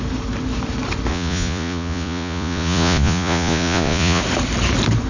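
A leather jacket being handled and turned: rustling of the leather and satin lining, with a few short knocks between about two and a half and four and a half seconds in, the loudest about two and a half seconds in.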